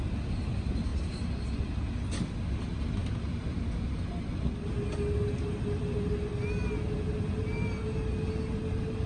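Airbus A380 cabin noise while taxiing: a steady low rumble of the aircraft rolling with its engines running, with a steady hum joining about halfway through. A couple of faint short squeaks come late on.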